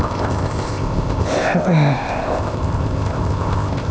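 Steady rushing of a small stream over a riffle. About halfway through, a man gives a short wordless vocal sound that falls in pitch.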